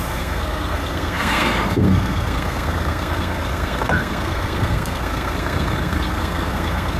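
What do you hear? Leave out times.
Truck engine idling steadily, with a few clinks and knocks of tins and metal cookware being handled.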